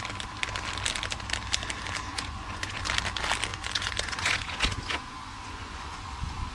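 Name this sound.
plastic bag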